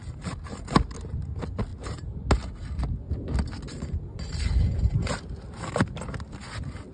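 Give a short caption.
Metal pry bar scraping and knocking against asphalt shingles as it is worked under them to pry them up: irregular sharp clicks and taps.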